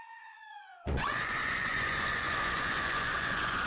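A goat's bleat trails off, falling in pitch; about a second in, a sudden, very loud, harsh jumpscare scream cuts in and holds, its pitch sinking slowly.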